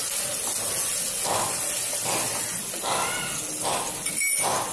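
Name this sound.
frying onions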